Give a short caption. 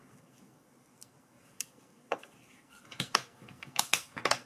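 Kitchen tap running into a stainless steel sink in three spells, the last one rinsing a head of broccoli under the stream. Between the spells come scattered light clicks and taps of kitchen handling.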